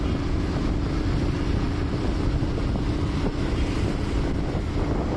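Wind rushing over the phone microphone on a moving motorbike, with the bike's engine running underneath as a steady hum.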